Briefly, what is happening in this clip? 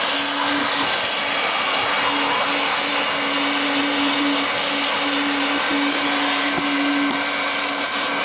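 Handheld hot-air plastic welding gun blowing steadily with a constant motor hum while it heats an HDPE liner patch for tack-welding.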